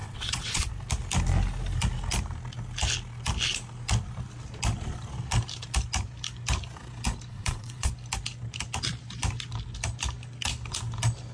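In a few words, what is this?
spinning top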